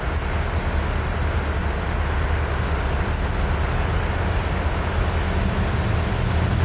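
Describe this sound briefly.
Diesel locomotive engines rumbling steadily.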